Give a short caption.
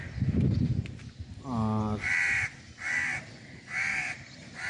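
Crow cawing repeatedly.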